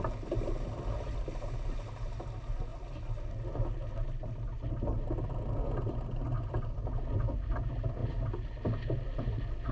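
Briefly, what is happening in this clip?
Wind buffeting the microphone over water rushing along the hull of a sailboat under sail, with scattered clicks and knocks from the deck gear.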